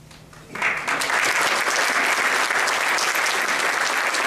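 Audience applauding, starting suddenly about half a second in and then continuing steadily.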